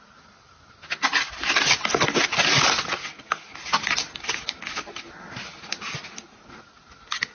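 Cosmetic packaging rustling and crinkling as an eyeshadow palette is unboxed by hand. It starts about a second in and is loudest for the next couple of seconds, then turns to softer handling with scattered light clicks and taps, and one sharp click near the end.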